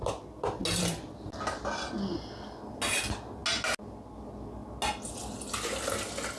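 Sharp clicks and knocks as a plastic snap-lid food container is closed and stainless pots are handled on a steel counter. From about five seconds in comes a steady rushing splash as soup is poured from a stainless saucepan into a stainless steel pail.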